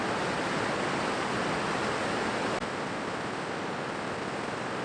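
Steady rush of a small waterfall cascading into a rocky pool, a little quieter from about two and a half seconds in.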